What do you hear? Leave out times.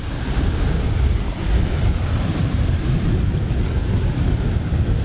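Strong wind buffeting the microphone, a loud low rumble that rises and falls, with choppy sea beneath it.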